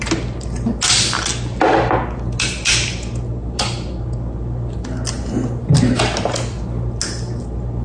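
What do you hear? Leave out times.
Cooked Dungeness crab shell being cracked and snapped apart by hand: a string of sharp cracks and crunches with short pauses between.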